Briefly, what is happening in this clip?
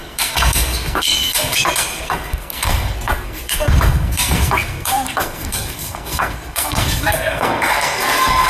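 Table tennis rally: the celluloid ball clicks sharply off the rackets and the table in a quick, irregular series, with a few heavier low thuds.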